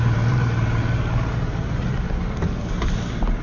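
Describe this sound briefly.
Boat's outboard motor idling steadily, with a few sharp knocks and clatter.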